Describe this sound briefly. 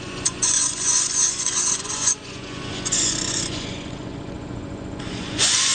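Electric grinder sharpening a steel lawn mower blade.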